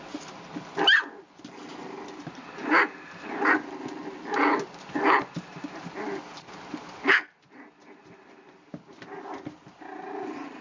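Four-week-old Havanese puppies play-fighting, growling and giving about six short high yips, with a quieter stretch near the end.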